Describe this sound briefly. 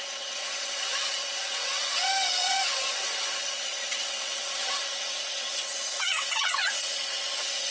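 Handheld IPL hair-removal device humming steadily from its cooling fan while it is worked over the legs.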